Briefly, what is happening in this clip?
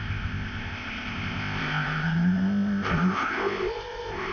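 Single-seater racing car's engine idling steadily.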